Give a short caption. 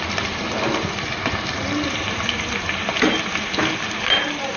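Sliced onions sizzling steadily in hot oil in an aluminium pressure cooker.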